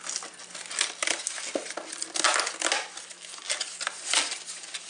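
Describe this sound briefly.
A cardboard kit box being opened by hand and its paper liner and packets handled: irregular crinkling and crumpling of card, paper and plastic packaging.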